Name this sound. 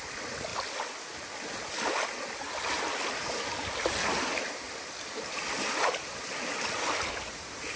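lake waves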